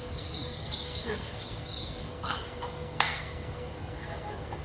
вулиця Нагірна, Вінниця, Вінницька область, Україна - Alley12,7sound13natureconversations
Ukraine / Vinnytsia / project Alley 12,7 / sound #13 / nature - conversations